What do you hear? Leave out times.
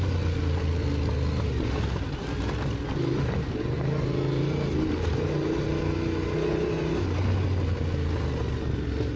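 Yamaha Ténéré 700's parallel-twin engine running under way, its revs rising and falling again and again with throttle and gear changes.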